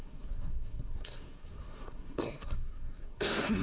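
A man coughing three times, about a second apart, the last cough the loudest.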